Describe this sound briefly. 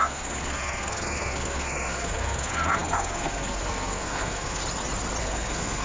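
Steady high-pitched chirring of insects such as crickets.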